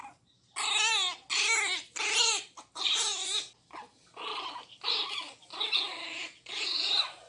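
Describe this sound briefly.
Miniature pinscher puppies play-growling and yapping while tugging at a toy: a long run of short, high-pitched growls and yaps, one after another with brief pauses.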